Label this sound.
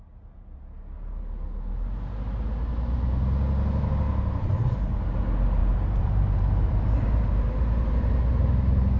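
truck engine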